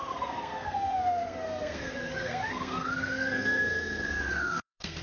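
Emergency vehicle siren wailing: the pitch falls slowly for about two and a half seconds, rises again, holds high, then begins to fall before cutting off abruptly near the end.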